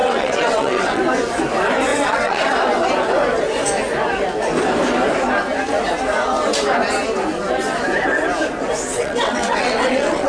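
Indistinct chatter of an audience, several people talking at once.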